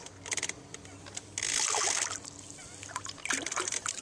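Water splashing and sloshing as a hand-held largemouth bass is released at the boat's side. There are a few short splashes, with the loudest about two seconds in.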